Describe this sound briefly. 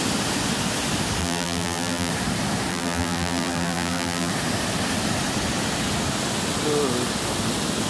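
Steady rushing of a waterfall, with white water spilling down rock ledges into a pool.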